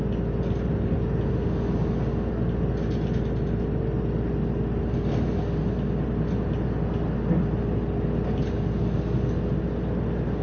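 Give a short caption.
Ride inside a MAZ-105 articulated city bus: steady engine drone and road rumble, with occasional knocks and rattles from the body.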